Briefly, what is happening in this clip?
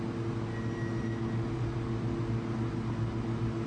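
Otis hydraulic elevator car travelling between floors: a steady mechanical hum of several low tones.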